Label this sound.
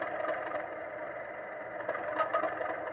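model locomotive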